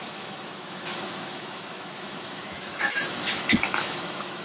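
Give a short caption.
Plastic protective tape being pulled and pressed around a metal part: scattered short crackles and light clinks.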